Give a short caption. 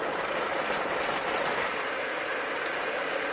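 Steady road and engine noise heard from inside a moving vehicle, with occasional sharp ticks and rattles.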